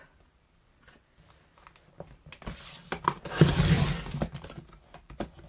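A sliding paper trimmer's blade cutting through two stacked sheets of paper. The cut is a noisy stretch of about two seconds in the middle, with a few small clicks of the slider around it.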